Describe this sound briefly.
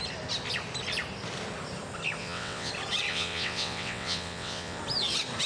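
Common mynas chirping and calling in a rapid, dense chatter while fighting on the ground.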